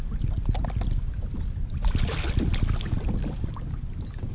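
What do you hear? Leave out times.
Wind buffeting the microphone over water lapping at a plastic kayak hull, with scattered small knocks of gear against the boat.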